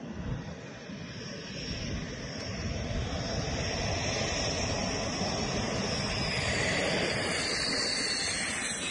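Dassault Rafale fighter jet's twin turbofan engines coming in to land. A steady roar grows louder as the jet nears and peaks about two seconds before the end, while a high whine falls in pitch as the jet passes.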